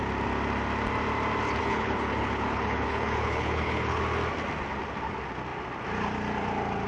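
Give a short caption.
Go-kart engine running hard, its note falling away and climbing again several times.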